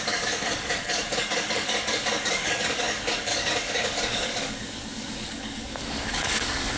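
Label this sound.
engine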